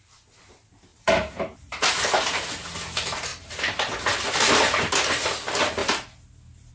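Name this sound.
paper bag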